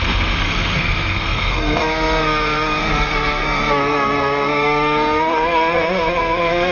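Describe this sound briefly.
Honda 125cc two-stroke shifter kart engine at high revs, heard onboard.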